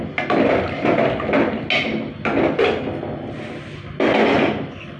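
Metal ladle knocking and scraping against the inside of a Hawkins pressure cooker while stirring chickpea curry, several ringing clinks a second, with a louder clatter about four seconds in.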